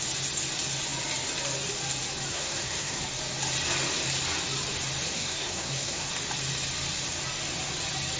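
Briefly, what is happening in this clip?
Chopped onion frying in hot oil in a nonstick kadai: a steady, even sizzle, with a low steady hum underneath.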